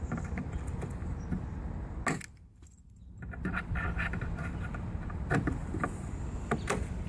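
Pliers working a plastic plug out of a tail-light mounting: scattered small clicks and scrapes, with one sharper click about two and a half seconds in, over a low steady background hum.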